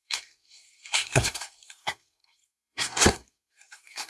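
Several knocks and thuds with quiet between them, two of them louder, from a plant pot and its root ball being handled on a table during repotting.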